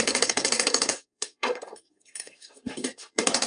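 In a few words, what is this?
hammer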